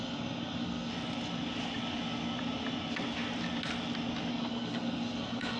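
Three sharp clicks of a screwdriver working the wiring terminal block of a mini-split indoor unit, while the condensate pump's float switch is being bypassed, over a steady low mechanical hum.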